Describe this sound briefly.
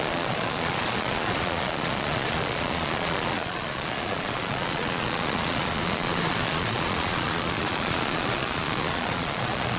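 Abrams Falls and its creek: a loud, steady rush of falling water.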